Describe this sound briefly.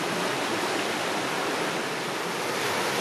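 Steady rush of a creek in flood, swollen and fast-moving after days of hard rain, churning past the bridge piers and flooded saplings.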